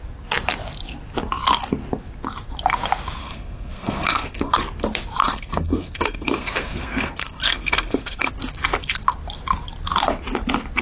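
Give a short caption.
Close-miked biting and crunchy chewing of a Ferrero Rocher dark chocolate bar studded with hazelnut pieces. Sharp, irregular snaps come as the chocolate breaks between the teeth.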